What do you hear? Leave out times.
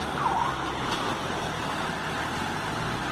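Tractor engines running steadily under load as one tractor tows another pulling a loaded sugarcane trailer.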